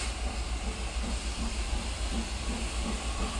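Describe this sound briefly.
GWR Castle class 4-6-0 steam locomotive No. 5043 drawing closer at low speed.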